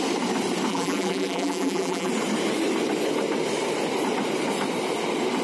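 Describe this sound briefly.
A diesel-hauled passenger train with stainless-steel coaches passing close by: a steady loud rumble of wheels on rail, with rapid clattering over the rail joints.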